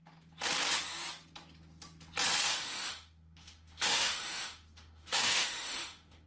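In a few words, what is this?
power drill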